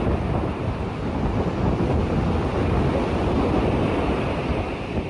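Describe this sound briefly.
Choppy lake waves washing and splashing steadily, with wind buffeting the microphone.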